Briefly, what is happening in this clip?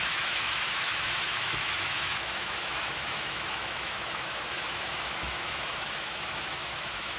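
String beans and pork sizzling in a hot frying pan as they are stir-fried with a wooden spatula, with scattered light taps of the spatula on the pan.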